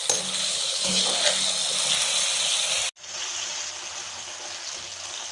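Potato slices sizzling steadily in hot oil in a pan, stirred with a metal slotted spoon, with a few light clicks from the spoon against the pan. About two and a half seconds in, the sizzle cuts out abruptly and comes back quieter.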